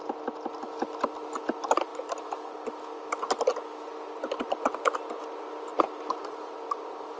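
Typing on a computer keyboard: irregular keystroke clicks in short runs, stopping about six and a half seconds in, over a steady faint hum.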